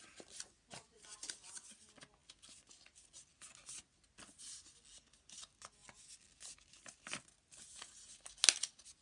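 A sheet of origami paper being folded by hand, its corners creased in to the centre: short, irregular rustles and crisp creasing sounds, with a louder crease about eight and a half seconds in.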